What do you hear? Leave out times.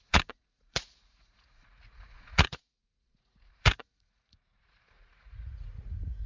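Rifle shots fired in rapid strings.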